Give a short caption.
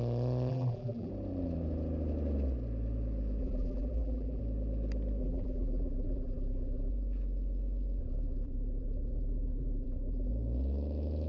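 Ford Fusion Sport's 3.5-litre Cyclone V6 exhaust, revving up and dropping back repeatedly.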